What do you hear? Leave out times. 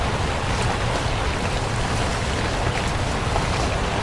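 Steady rain falling: a dense hiss with scattered drop ticks.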